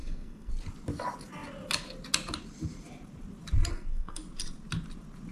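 Scattered small clicks and light knocks of metal and plastic parts as a knife sharpener's clamp holder is handled and fitted back onto its guide rod, with a louder knock at the start and another about three and a half seconds in.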